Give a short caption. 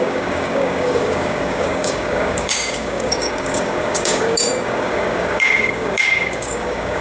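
Flint knapping on a Helgoland flint dagger blank: scattered sharp, glassy clicks of a tool striking the flint.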